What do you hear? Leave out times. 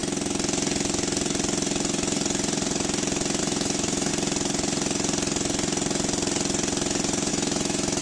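Portable generator's small engine running on propane through an on-demand regulator, holding a steady speed with no change in pitch or level.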